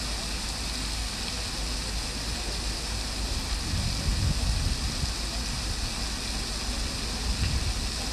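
Water from the Triton Fountain's jets splashing down into its basin: a steady, even rush of falling water, with two low rumbles rising under it about three and a half seconds in and again near the end.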